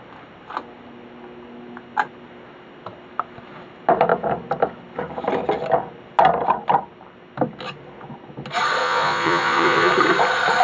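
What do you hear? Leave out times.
Light knocks of plastic cups handled in a sink.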